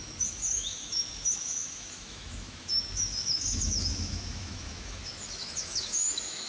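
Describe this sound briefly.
Birds chirping and trilling over a steady rain-like hiss with low rumbles.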